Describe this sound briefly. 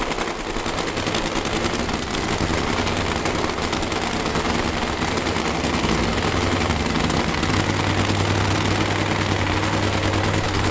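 Supercharged nitromethane-burning drag-racing V8 running with a loud, rapid, continuous crackle.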